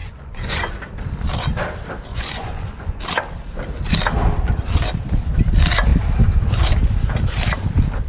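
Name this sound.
jointing tool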